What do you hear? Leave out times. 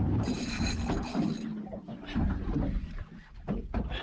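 Small fishing boat on open water while fish are being fought.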